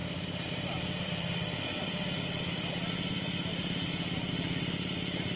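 A small engine running steadily at idle with a quick, even pulsing; its speed drops a little about one and a half seconds in.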